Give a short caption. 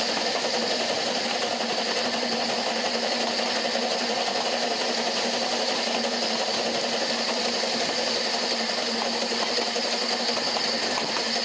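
Steady running noise of a narrow-gauge steam train, heard from an open carriage window right behind its Double Fairlie locomotive: wheels on rail, carriage rattle and a constant hum.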